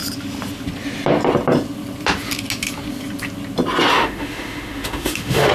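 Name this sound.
electric screwdriver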